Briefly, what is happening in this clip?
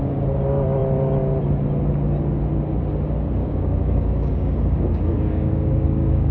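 Road traffic: a steady low engine drone, with engine notes that glide slowly up and down as vehicles pass.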